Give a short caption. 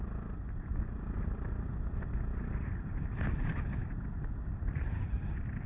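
Yamaha XT660Z Ténéré motorcycle riding along a gravel track, a steady rumble of engine, tyres and wind buffeting the bike-mounted camera's microphone. A few short knocks from bumps or stones are scattered through it.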